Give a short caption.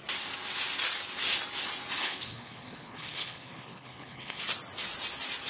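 Forest background of insects and birds, with scattered clicks and scraping noises from hand work in soil and leaf litter.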